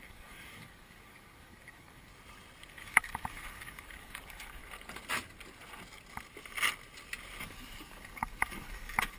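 Water washing along the hull of a Melges 17 sailing dinghy under way, building near the end, with a few sharp clicks and knocks from its rigging and fittings.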